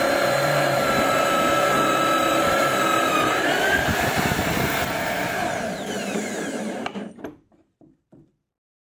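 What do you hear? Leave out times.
Homemade drill press boring a wide, shallow hole into plywood.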